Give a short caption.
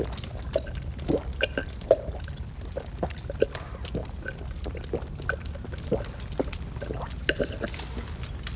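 A man drinking long and deeply from a mug: a string of soft gulps and swallows over a steady low room hum, with light clinks.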